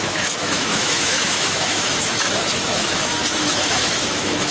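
Steady scraping hiss of skis sliding over packed snow, with a few faint clicks.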